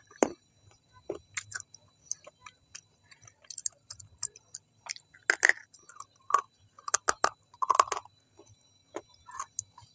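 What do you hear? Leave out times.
Close-miked mouth sounds of a person biting and chewing soft food: irregular wet clicks and smacks, some louder and some faint.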